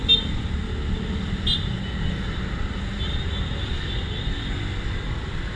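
Steady background rumble of street traffic, with two brief, sharp, high-pitched clicks about half a second and one and a half seconds in, and a few fainter ones later.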